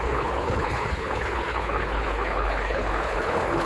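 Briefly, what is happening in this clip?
Steady loud roar of traffic echoing through a road tunnel, with a deep rumble underneath.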